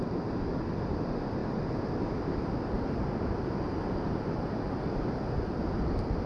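Steady outdoor wind and water noise, wind rushing on the microphone over the wash of shallow sea water, with no distinct events.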